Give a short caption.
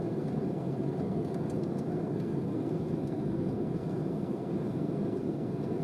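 Steady engine and airflow noise inside an airliner cabin on final approach.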